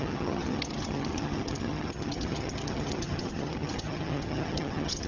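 Scattered small crackles and rustles from hands handling a crumpled paper wrapper, over a steady background hiss.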